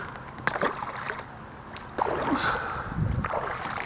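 Shallow lake water sloshing and splashing around an angler's wader-clad legs as he wades, in three surges a little over a second apart.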